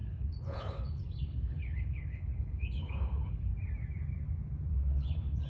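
Birds chirping in short calls over a steady low rumble, with a short breathy exhale about a second in.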